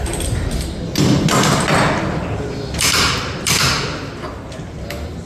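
Pneumatic wheel gun on a Formula 1 car's centre-lock wheel nut, five short loud bursts: three in quick succession about a second in, then two more around three seconds in.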